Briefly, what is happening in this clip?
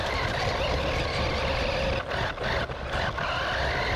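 Electric motor and gearbox of a 9115 Xinlehong 1/12 Challenger RC monster truck whining as it drives.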